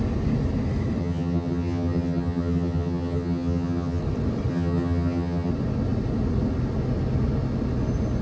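Steady low engine rumble from running machinery, with a faint thump about five seconds in.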